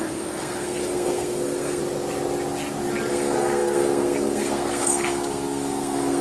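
A motor running steadily nearby: an even, low hum with several steady tones, a little louder near the end.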